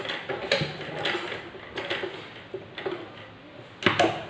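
Sewing machine stitching slowly through cloth, a run of uneven mechanical clicks and ticks, with one sharper knock near the end.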